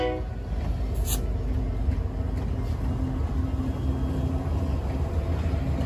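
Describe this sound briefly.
Union Pacific diesel freight locomotives passing close by.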